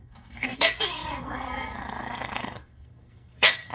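Yorkie Biewer puppy growling and snarling at being handled: a sharp burst about a second in, a drawn-out pitched snarl lasting about two seconds, then another sharp burst near the end.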